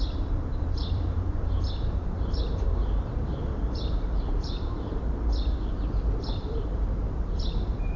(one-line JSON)
{"title": "Ein Tag an meinem Fenster - 2020-04-01", "date": "2020-04-01 17:20:00", "latitude": "48.61", "longitude": "9.84", "altitude": "467", "timezone": "Europe/Berlin"}